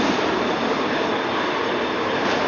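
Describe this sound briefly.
Steady noisy din of an indoor batting cage.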